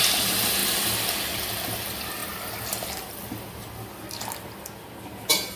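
Warm water poured into a hot steel pot of ghee-roasted rice and peas, splashing and hissing as it hits the pan, the hiss fading away over about three seconds. A few sharp clicks near the end.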